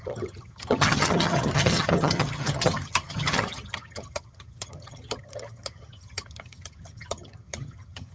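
Wind and water noise on a small outrigger boat at sea, loud for a few seconds about half a second in. Then comes a run of irregular light clicks while the angler winds in a hooked fish on a jigging rod and reel.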